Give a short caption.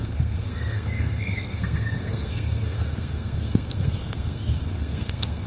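Small birds chirping in short whistled phrases over a steady low rumble, with a few sharp cracks of dry twigs in a freshly lit kindling fire.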